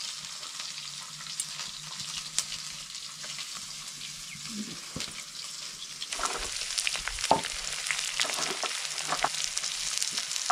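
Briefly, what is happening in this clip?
Oil sizzling in a metal karahi wok as pieces of dried buffalo meat fry, with scattered clicks and scrapes of a ladle.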